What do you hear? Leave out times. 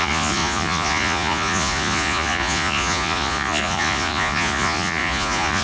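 Aquarium hang-on-back filter running: steady trickling and splashing of water, over a faint low hum.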